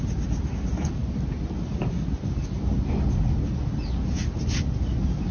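Casablanca Delta II ceiling fan with a Samsung K55 motor on new bearings, running with five blades: a steady low rush of moving air with scattered faint ticks and scratchy clicks.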